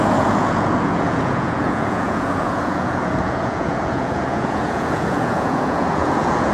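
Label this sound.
road traffic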